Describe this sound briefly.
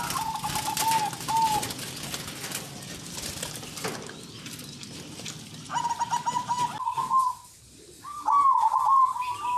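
Zebra doves (perkutut) cooing.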